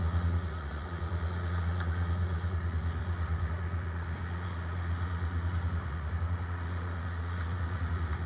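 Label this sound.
boat engine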